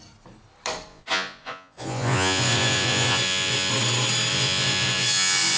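A few sharp knocks in the first two seconds, then a table saw's motor switches on about two seconds in, its whine rising quickly to a steady run. A little past the middle the blade starts cutting a wooden test strip, and the sound gets much louder.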